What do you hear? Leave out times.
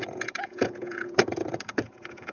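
Irregular light metallic jingling and clinking with scattered sharp knocks, over a faint steady hum.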